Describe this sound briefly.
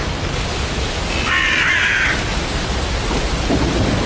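Steady rain with rolling thunder.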